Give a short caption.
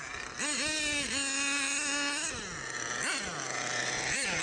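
Small nitro glow engine of an MGT 8.0 radio-controlled monster truck revving up and down under throttle.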